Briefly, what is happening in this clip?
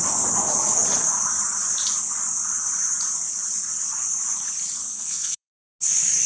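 Steady high-pitched drone of insects, broken by three brief silent dropouts where clips are cut together. There is a louder stretch of even noise between the first two dropouts.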